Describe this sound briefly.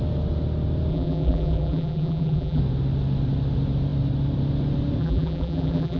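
2018 MINI John Cooper Works' turbocharged four-cylinder engine accelerating on track, heard from inside the cabin, with steady road and wind noise.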